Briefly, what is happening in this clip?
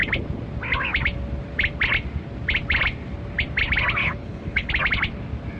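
Rain quail (kali kirak batera) calling.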